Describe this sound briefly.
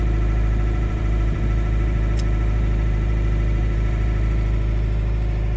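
1994 Toyota pickup's exhaust, open just ahead of the rear axle after a Flowmaster Super 44 muffler, idling with a deep sound.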